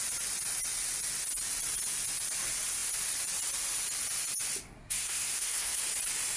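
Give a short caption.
Compressed-air gravity-feed paint spray gun hissing steadily as the final coat of base coat goes on.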